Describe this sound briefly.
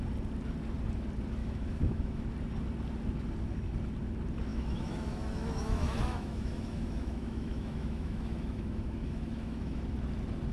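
Sailboat under way: wind on the microphone and water rushing past the hull, with a steady low hum.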